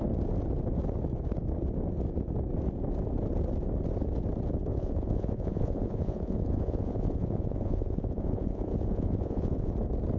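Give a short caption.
Steady wind rumble on the microphone of a motorcycle-mounted camera at road speed, blended with the motorcycle's engine and road noise.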